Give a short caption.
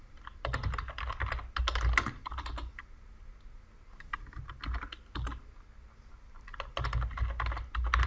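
Typing on a computer keyboard: several bursts of quick keystrokes with short pauses between them.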